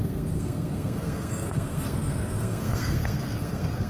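Steady low rumble of vehicles, with two faint clicks about one and a half and three seconds in.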